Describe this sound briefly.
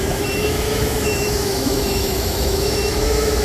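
Short high-pitched warning beeps repeating steadily from an FPV radio controller, over a continuous hum that wavers slightly in pitch and outdoor background noise.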